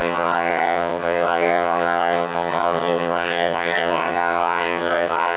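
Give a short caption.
Many voices talking and shouting over one another without a break: spectators at ringside.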